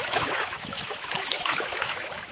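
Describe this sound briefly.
Small lake waves lapping and splashing in an irregular patter.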